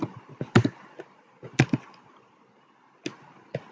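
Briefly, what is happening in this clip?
Computer keyboard keys being typed: a handful of separate keystrokes in small clusters.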